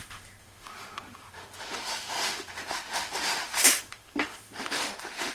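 Irregular scratchy rustling and crinkling of a puppy pad under kittens scrambling and rolling on it, with scattered clicks and one sharp loud click about three and a half seconds in.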